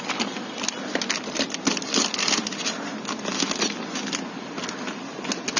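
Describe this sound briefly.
Hands working on a car door's interior trim during power window mechanism removal: a steady run of irregular small clicks and crinkling.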